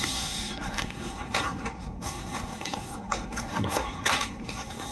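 Small white cardboard box being handled and opened: a soft scraping rustle of card, then a few light taps and knocks, the sharpest a little after three and a half seconds in.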